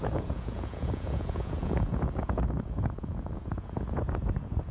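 Wind buffeting the microphone with a heavy rumble and crackle, over the noise of street traffic passing close by.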